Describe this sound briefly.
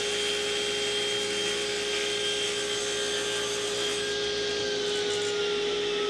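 Table saw running and ripping boards of Iroko (African teak), a steady machine tone under the cutting noise.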